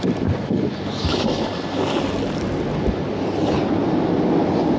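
A sharp click, then a handful of short knocks over the first second and a half, followed by a steady rushing noise of wind and water that grows slightly louder.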